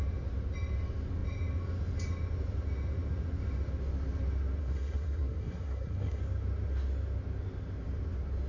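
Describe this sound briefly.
Metra commuter train rolling along the track, heard inside a Budd gallery coach: a steady, heavy low rumble of the car and its running gear, with a few faint clicks and thin high tones now and then.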